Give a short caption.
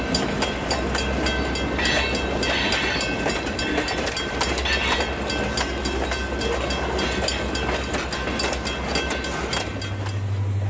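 Freight train sound on a Milwaukee Road HO scale model layout.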